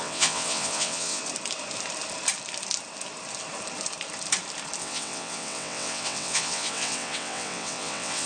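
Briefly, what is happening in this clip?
Pharmaceutical bottle washing machine running: a steady hiss of water spray.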